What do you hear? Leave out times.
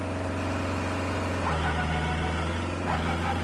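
Kubota MU4501 tractor's diesel engine running loud and steady, its note shifting up and down repeatedly, with the tractor stuck in mud.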